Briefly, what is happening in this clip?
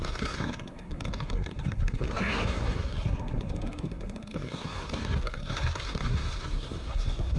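Fishing reel clicking in short runs of rapid clicks while a big hooked fish is being played on the line.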